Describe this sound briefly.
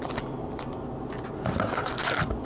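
Foil-wrapped trading card packs (2015 Topps Chrome football) crinkling and rustling as they are taken out of the box and stacked by hand.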